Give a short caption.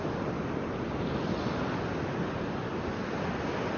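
A steady rushing noise like surf washing in, swelling and easing a few times.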